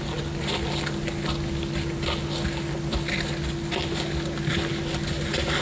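A Lusitano stallion's hooves and a handler's footsteps on gravelly ground as the horse is led at a walk: irregular scuffs and clicks, the sharpest about four seconds in, over a steady low hum.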